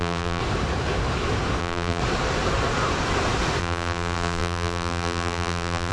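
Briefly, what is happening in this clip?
Steady rushing water noise of a lake, with wind rumbling on the microphone and a few faint short calls in the background.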